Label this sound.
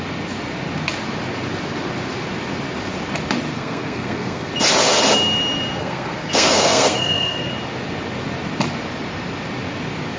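checkweigher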